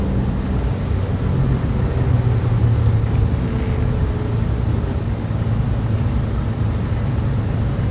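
A car's engine and road noise heard from inside the cabin: a steady low hum while the car creeps along in slow traffic.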